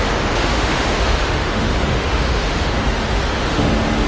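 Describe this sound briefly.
Waterfall rushing.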